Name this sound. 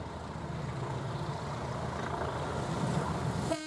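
diesel locomotive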